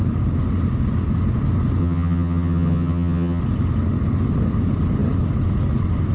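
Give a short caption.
A pack of motorcycles idling together in a steady low drone.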